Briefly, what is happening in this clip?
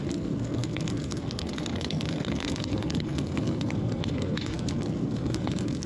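Brush-pile bonfire of cut tree branches burning, with a steady rush of flames and frequent sharp crackles and pops from the burning wood.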